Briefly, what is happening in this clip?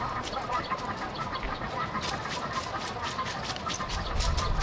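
Metal rake tines scratching as they drag cut grass clippings, in short irregular strokes, with birds calling in the background.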